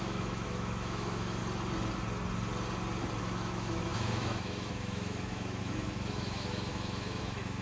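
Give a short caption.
Small petrol engine of a portable water pump running steadily at a constant speed.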